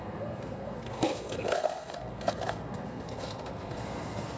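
Ice clattering into clear plastic cups, a few sharp knocks over about a second and a half, over a steady machine hum.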